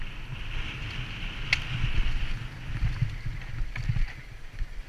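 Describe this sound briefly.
Mountain bike descending a rocky dirt trail at speed, heard from a helmet-mounted camera: wind on the microphone, tyres rolling over dirt and loose rocks, and the bike rattling.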